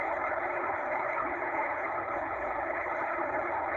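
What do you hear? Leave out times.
Steady hiss of shortwave band noise from a Tecsun H-501X receiver in USB (single-sideband) mode, tuning across an empty stretch of frequencies with no station heard. The hiss is narrow and thin, cut off above and below by the sideband filter.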